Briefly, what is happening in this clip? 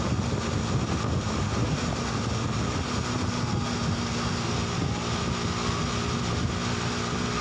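Modenas NS200's single-cylinder engine running at highway speed under heavy wind rush on the microphone.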